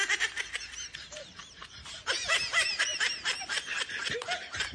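High-pitched laughter: a quick, continuous run of short giggles.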